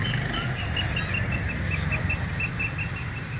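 Go-kart engines running together in a steady low rumble. Over it comes a fast run of short, high chirps, about five a second, drifting slightly lower in pitch.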